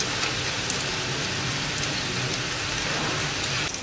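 Hot oil sizzling and crackling steadily as sweet potato and taro balls deep-fry in a pan, with a brief change in the sound near the end.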